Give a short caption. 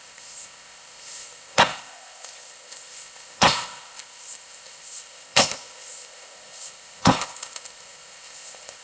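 Rinaldi Calabria 700 g axe chopping a felling notch into a standing tree trunk.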